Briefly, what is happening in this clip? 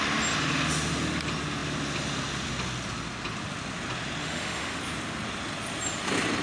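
A flatbed tow truck's engine running amid passing road traffic.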